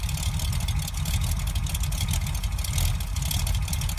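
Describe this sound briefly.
Freshly rebuilt Chevrolet 350 small-block V8, bored .030 over to 355 and on a run stand with short exhaust pipes, running steadily at idle on a test run.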